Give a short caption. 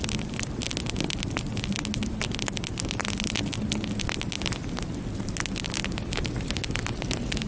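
Wood fire burning in a fireplace, crackling with frequent irregular sharp pops and snaps over a steady low hum.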